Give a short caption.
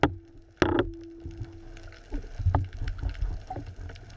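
Muffled underwater sound heard through a submerged camera: water sloshing and gurgling with a low rumble and scattered knocks against the camera.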